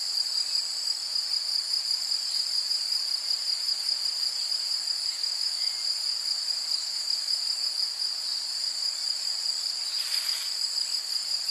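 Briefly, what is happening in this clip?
Insects trilling steadily in a high, continuous chorus.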